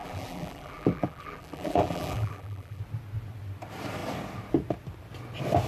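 Blu-ray cases being slid out of and pushed back into a tightly packed row on a wooden shelf: soft scraping with a few sharp plastic clicks and taps, the loudest about one and a half seconds in.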